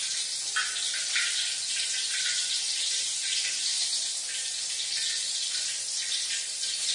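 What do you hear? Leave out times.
Hot oil sizzling steadily in an aluminium wok as cubes of tofu deep-fry.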